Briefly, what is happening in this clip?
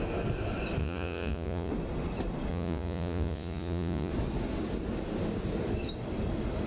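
Amtrak Keystone passenger train passing at speed: a steady rumble of wheels on rail, with a high squeal from the wheels that comes and goes.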